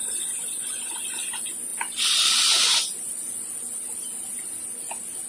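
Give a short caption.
Plastic car-bumper parts being handled and fitted.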